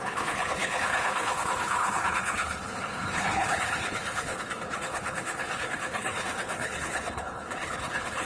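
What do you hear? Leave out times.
CNC metal spinning machine running as it spins a metal pot blank on the mandrel against the forming roller: a steady mechanical whir with a fast pulsing hum, shifting in tone a few times.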